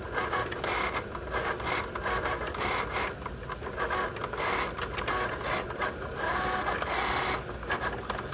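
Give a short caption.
Cricut cutting machine's motors whirring in quick stop-start moves as the blade carriage traces a cut over cardstock on the mat, a cut the owner says the machine is not making.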